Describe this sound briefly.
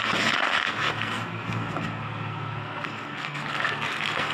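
Bubble-wrap packaging crinkling and crackling as a parcel is handled and unwrapped.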